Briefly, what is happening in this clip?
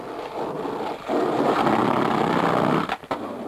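Skateboard wheels rolling on rough asphalt, a steady grinding roll broken by three short gaps.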